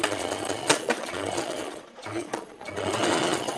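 Domestic electric sewing machine stitching fabric, running in spurts: it stops briefly about one and a half seconds in, gives a short burst, then runs steadily again.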